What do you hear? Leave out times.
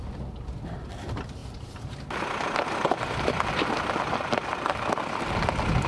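Nissan Navara pickup driving slowly along a loose gravel track.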